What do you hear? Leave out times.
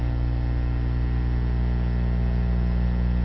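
Steady low electrical hum with a buzzy edge, unchanging throughout, with no other sound.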